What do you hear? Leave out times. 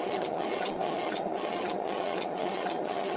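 Electric log splitter's motor and hydraulic pump running under load as the converted forge press squeezes a hot steel billet, with a steady, regular pulsing.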